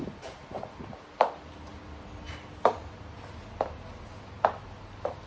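Platform stiletto heels knocking on a wooden floor as she walks: a series of sharp single knocks, roughly one a second.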